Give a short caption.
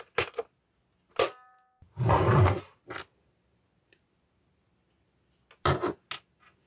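Handling noise from a Makita electric chainsaw's plastic body: scattered sharp clicks and knocks, one with a short ring, and short spells of rubbing and scraping as it is turned over and worked by hand.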